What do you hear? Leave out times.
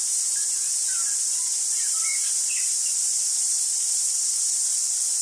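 A continuous high-pitched chorus of insects, steady throughout.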